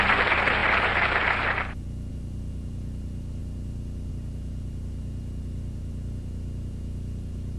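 Studio audience applauding, cut off abruptly about one and a half seconds in. After the cut comes a steady low electrical hum with a faint high whine: the blank gap of an old videotape recording.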